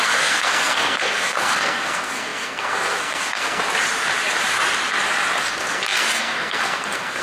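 Ice hockey play: skates scraping and carving on the ice, with several sharp clacks of sticks and puck, the loudest near the end.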